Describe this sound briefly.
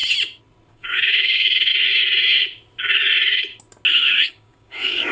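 Made-up Nicobar long-tailed macaque calls.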